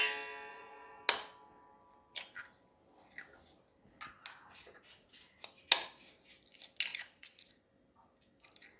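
Eggs being knocked and cracked against the rim of a small stainless steel bowl. A sharp knock at the start sets the bowl ringing for over a second, a second knock follows, then scattered lighter taps and clicks of shells breaking.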